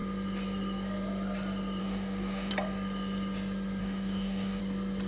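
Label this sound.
hum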